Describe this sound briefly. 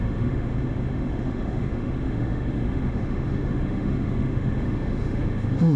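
Steady low hum of a car's cabin.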